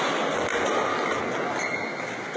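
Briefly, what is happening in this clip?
Badminton rackets hitting a shuttlecock back and forth in a rally.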